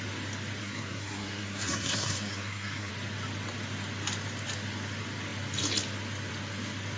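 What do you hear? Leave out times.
Close-up eating sounds of soupy seblak: wet slurping and chewing, with scattered light clicks of a wooden spoon and fork against a glass bowl, over a steady low hum.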